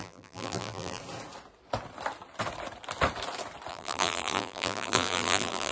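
Gift wrapping crinkling and rustling in quick irregular crackles as a present is unwrapped by hand, getting busier and louder in the second half.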